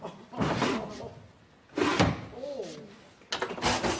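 Kitchen cupboard doors and drawers banging and clattering in three rough bursts as someone rummages through the cabinets, with a brief voice sound between them.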